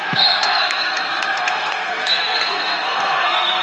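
Large echoing sports hall with people talking across the room. A scatter of sharp knocks and thuds falls mostly in the first half, and a faint high whine comes and goes.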